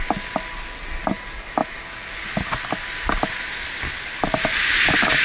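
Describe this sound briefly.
Light scattered ticks.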